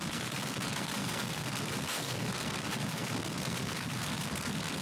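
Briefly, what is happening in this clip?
Supercharged nitromethane-burning fuel altered (AA/FA) drag racing engine idling loud and steady.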